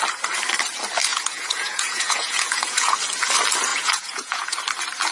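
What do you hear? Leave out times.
Camel chewing a spiny prickly pear cactus pad: a steady run of irregular crunches and crackles.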